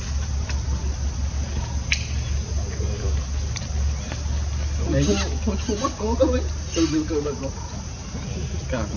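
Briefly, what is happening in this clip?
Insects calling in one steady, high-pitched drone.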